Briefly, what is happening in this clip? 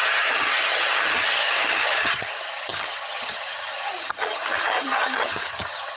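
Wet spice paste sizzling loudly as it hits hot oil in a kadhai, a steady hiss of steam.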